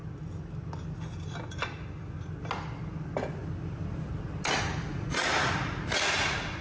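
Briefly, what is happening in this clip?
Ball-peen hammer striking a laser-welded 2 mm aluminium plate on a wooden pallet, bending it to test the strength of the weld.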